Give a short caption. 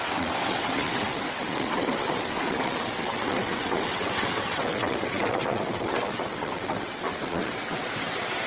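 Fast river water rushing over rocks beneath a bridge: a steady, loud wash of white-water noise.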